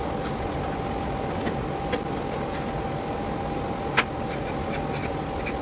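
Steady mechanical hum with a faint steady whine, broken by a few sharp clicks, the loudest about three and a half seconds in.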